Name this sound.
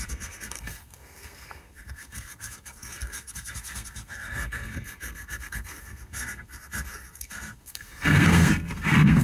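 marker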